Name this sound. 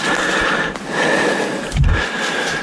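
breathing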